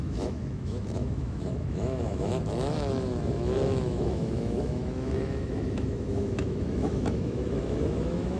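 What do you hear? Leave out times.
BMW superbikes with Akrapovic exhausts revving and passing by amid highway traffic, engine notes rising and falling in pitch.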